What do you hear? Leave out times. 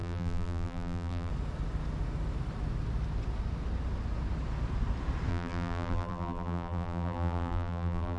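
Street traffic: a steady low rumble of road vehicles.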